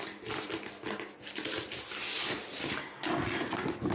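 Plastic packaging and card of a cross-stitch kit rustling and crinkling as it is handled and the printed picture is slid out, a string of small crackles and scrapes that grows louder near the end.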